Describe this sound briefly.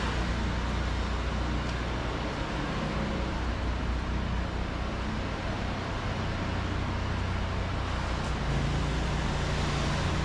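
City street traffic: steady road noise and the low hum of vehicle engines.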